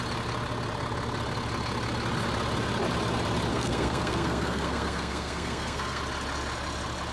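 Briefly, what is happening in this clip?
The 2004 Ford F650 dump truck's engine idling steadily, its level swelling and easing a few times.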